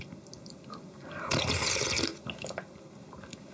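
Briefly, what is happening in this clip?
A person chewing food close to the microphone.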